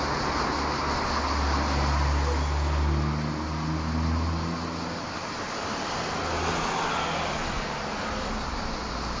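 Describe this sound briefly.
Street traffic: motor vehicle engines running and passing.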